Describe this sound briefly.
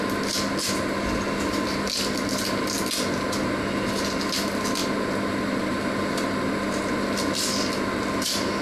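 A small kitchen knife clicks and taps against a wooden cutting board now and then as a bulb is peeled and cut by hand, about a dozen irregular light knocks.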